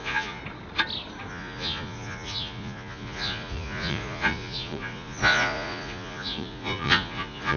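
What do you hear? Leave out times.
Light metallic clicks and clinks as a car's front brake caliper bracket is set against the hub and its bolts are threaded in by hand. Birds chirp in the background.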